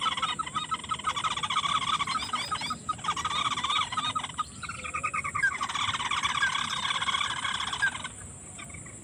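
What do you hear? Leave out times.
Ruddy-breasted crakes calling: long trills of rapid notes, the first falling slowly in pitch.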